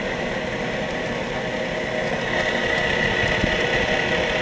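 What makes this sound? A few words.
milling machine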